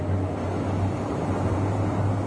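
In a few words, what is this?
jet engine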